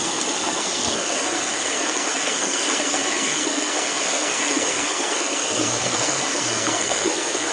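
Steady rush of running water in a shallow stream.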